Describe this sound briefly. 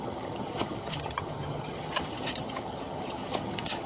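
Knife whittling a wooden stick.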